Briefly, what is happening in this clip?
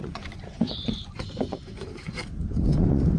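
Small bass being unhooked with pliers at the side of a kayak: scattered metallic clicks of the pliers and the lure's treble hooks, with light splashing.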